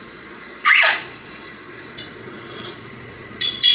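A single short, loud squeak about a second in as the plastic stevia container is handled. Near the end a metal spoon clinks against a glass mason jar as the coffee is stirred, over a faint steady low hum.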